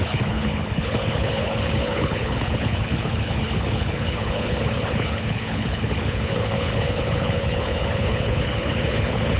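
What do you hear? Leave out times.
Modenas Dominar 400's single-cylinder engine running at highway speed under heavy wind rush, its note slowly climbing as the bike speeds up.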